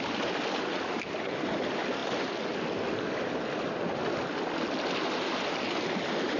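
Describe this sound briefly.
Small sea waves washing and breaking over shoreline rocks.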